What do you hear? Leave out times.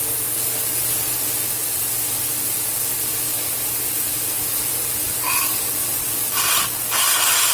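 Steam hissing steadily through the outlet of a Dunham No. 1 thermostatic steam trap that is slow to seal shut.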